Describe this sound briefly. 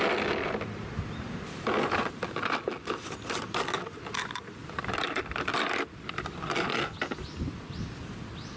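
Small plastic toys and hard balls being handled and set down on stone.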